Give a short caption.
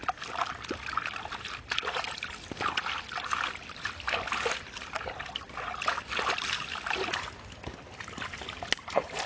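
Hands washing and rubbing in shallow stream water.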